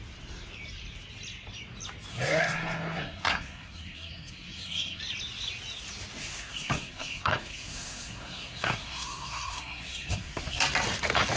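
Sheep bleating twice: one long bleat about two seconds in, then a shorter, fainter one about nine seconds in. A few sharp clicks and knocks fall in between.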